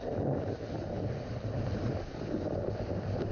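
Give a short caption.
Wind rushing over the microphone as a snowboard runs fast through deep powder.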